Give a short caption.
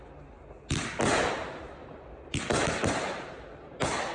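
Consumer aerial fireworks going off.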